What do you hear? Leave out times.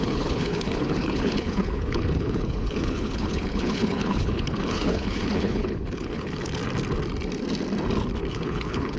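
Steady, loud rush of wind and road noise from riding a drift trike along a road, with no change in pace.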